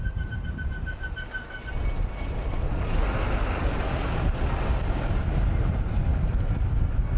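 Low, steady rumble of a vehicle driving, with a rushing noise that swells about three seconds in and then eases off. A thin whine fades out near the start.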